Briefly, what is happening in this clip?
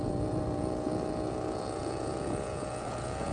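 Motorcycle engine running as the bike rides along.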